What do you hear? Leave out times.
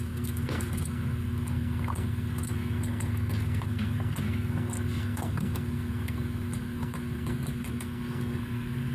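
A small screwdriver tip clicking and scraping on the metal parts of a Pentax K1000 film camera's top deck while loosening a small slotted ring. The ticks are light and irregular, with a few sharper ones, over a steady low hum.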